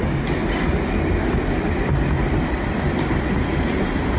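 R143 subway car running through a tunnel, heard from inside the car: a steady rumble of wheels on rail with a few faint clicks.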